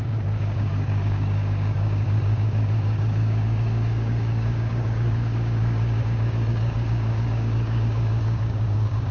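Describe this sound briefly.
A motor vehicle's engine running steadily while driving along a bumpy dirt track.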